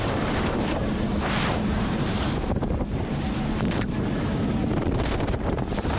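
Jet boat running at speed with heavy wind buffeting the microphone, a steady low engine drone underneath and surges of rushing spray off the hull.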